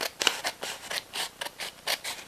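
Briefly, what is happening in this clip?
Scissors cutting through a sheet of paper.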